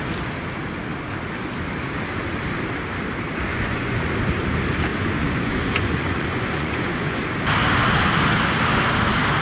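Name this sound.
ocean surf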